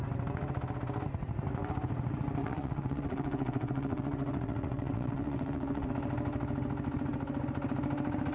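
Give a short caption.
Vintage Lanz Bulldog tractors' single-cylinder engines running steadily while pulling under load.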